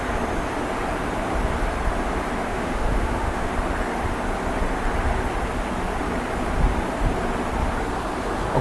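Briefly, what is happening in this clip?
Steady rushing background noise, strongest in the low and middle range, with a few soft low thumps scattered through it.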